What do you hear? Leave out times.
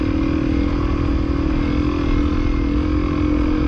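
Honda CRF250L's single-cylinder four-stroke engine running steadily under way, its pitch dipping and recovering a few times with throttle changes.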